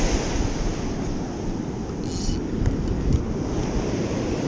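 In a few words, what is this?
ocean waves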